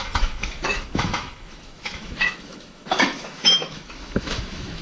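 Footsteps crunching over broken tiles and rubble: irregular sharp clinks and knocks, some with a brief ringing, in clusters every second or so.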